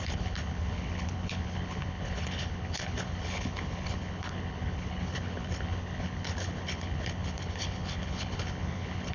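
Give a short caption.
A sheet of origami paper being folded and creased by hand, making scattered crinkles and crackles.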